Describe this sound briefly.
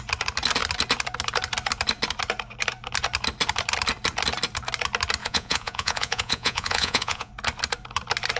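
Fast, continuous typing on an IBM Model M keyboard: its buckling-spring keys clack in a dense stream, with a few short pauses.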